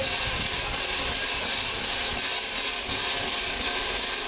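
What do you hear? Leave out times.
A1 class steam locomotive 60163 Tornado hissing steam steadily, with a low rumble underneath.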